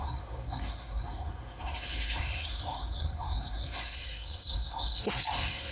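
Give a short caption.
Birds singing and chirping on and off.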